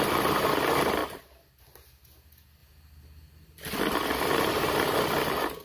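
Juki industrial sewing machine running in two short bursts, the second beginning about four seconds in, as it stitches stretched elastic onto the edge of a fitted sheet.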